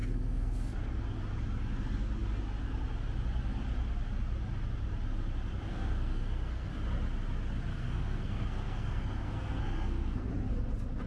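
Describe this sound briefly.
A moored ferry's engines running with a steady low hum.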